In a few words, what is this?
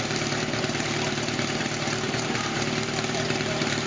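fire pump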